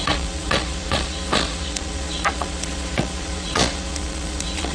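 Claw hammer striking a wooden block to drive a glued rocker onto a wicker rocking chair's leg, seating the joint. There are four quick blows in the first second and a half, then three slower ones, the last of these the loudest, over a steady low electrical hum.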